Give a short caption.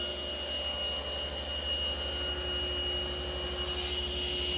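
Table saw running with a steady whine, cross-cutting a painted beadboard panel on a crosscut sled.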